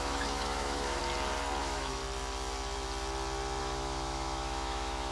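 A 12-volt, 70-watt water pump running steadily, with an electric hum and a fast, even pulsing beat. Water runs from a tap into a plastic bowl as the pump recirculates it.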